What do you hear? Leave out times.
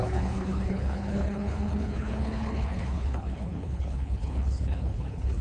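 A car engine running steadily.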